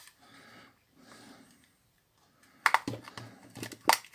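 Sharp plastic clicks and snaps of a Nokia 7500's back cover being pried at with a thin pick: a quick cluster about two and a half seconds in, then one louder snap about a second later. The cover is stuck and does not come off.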